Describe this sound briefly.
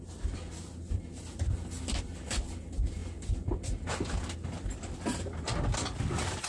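Groceries being handled and packed into a fridge.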